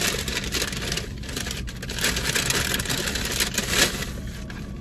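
Takeout food packaging rustling and crinkling as it is handled and opened, busiest about two to four seconds in, over a steady low hum in the car.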